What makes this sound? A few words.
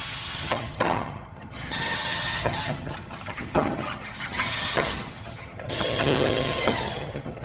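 power tool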